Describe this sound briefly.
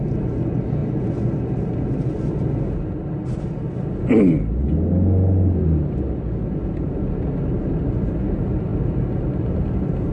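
A vehicle engine running steadily.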